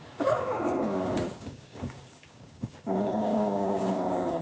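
Wet cat yowling as it is rubbed dry with a towel after a bath: two long, low yowls, the first falling in pitch, the second held steady for nearly two seconds.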